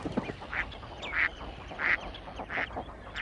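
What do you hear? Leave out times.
Common eiders calling.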